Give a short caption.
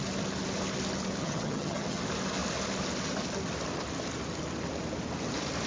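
Steady low hum of a passing Legend-class Coast Guard cutter's machinery over a wash of wind and water noise.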